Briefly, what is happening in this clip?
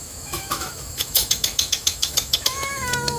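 Cats yowling in long, wavering calls that slide up and down in pitch.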